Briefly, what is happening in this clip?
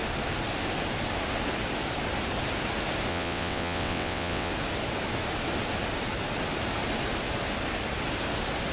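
Waterfall pouring down a narrow rock gorge into a churning pool: a steady, even rush of falling water.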